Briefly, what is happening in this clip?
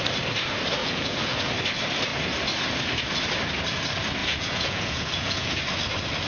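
Lely Welger D4006 round baler running on a tractor's PTO, its rollers and chains clattering steadily.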